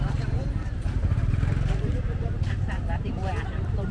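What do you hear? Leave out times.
Busy street-market ambience.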